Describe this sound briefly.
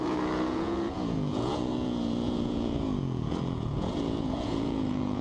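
Motocross bike engine heard from on board, revving up and dropping back again and again as the throttle is worked through turns and jumps.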